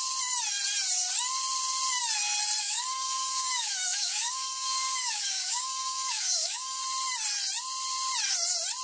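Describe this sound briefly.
Drill Doctor drill-bit sharpener's small electric motor running with a steady high whine.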